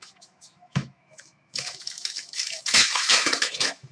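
A foil trading-card pack being torn open and its wrapper crinkled: a crackling rustle of about two seconds in the second half, after a single click about a second in.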